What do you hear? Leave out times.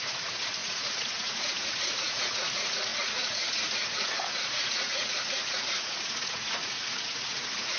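Bamboo being worked by hand on a pole platform: stretches of quick rhythmic scraping and tapping over a steady hiss.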